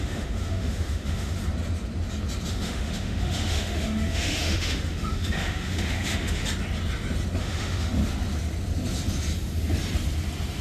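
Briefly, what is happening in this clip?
Freight train cars, mostly covered hoppers, rolling past: a steady heavy rumble of steel wheels on the rails, with the clickety-clack of the wheel trucks crossing rail joints.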